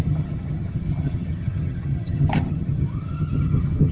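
A horse galloping on turf: dull hoofbeats in the rhythm of its stride, about two a second, with a short, faint higher sound about two and a half seconds in.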